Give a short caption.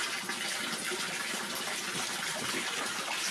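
Water splashing and churning steadily in an inflatable paddling pool as a young monkey swims through it.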